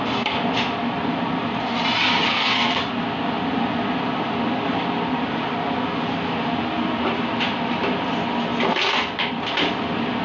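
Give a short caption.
Steady running noise of a commercial kitchen's ventilation.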